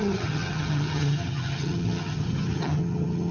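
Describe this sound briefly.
Rally car engines at stage speed. One car's engine note drops as it slows.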